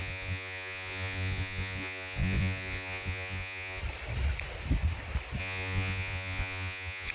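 Steady rushing of a woodland creek running over rocks, with low rumbling on the microphone.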